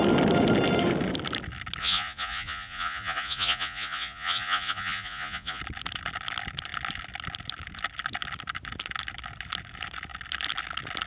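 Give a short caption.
Wind rushing over an action camera's microphone while cycling at speed in the rain.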